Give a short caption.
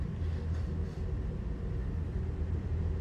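Steady low rumble of a tour bus heard from inside, with no talking.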